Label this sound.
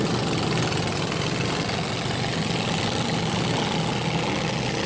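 lawn mower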